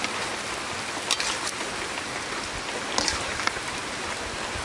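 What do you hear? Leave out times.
Taro stems and hilsa fish curry boiling and sizzling in a wok over a wood fire.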